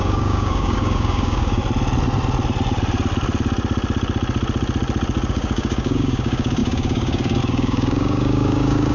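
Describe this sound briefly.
Husqvarna FE350 dirt bike's single-cylinder four-stroke engine running under way, its note rising and falling with the throttle.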